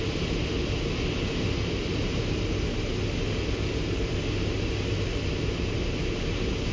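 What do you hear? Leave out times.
Turbine Thrush spray plane's turboprop engine and propeller running steadily at power, heard from the cockpit: an even drone with a strong low hum under a rushing noise.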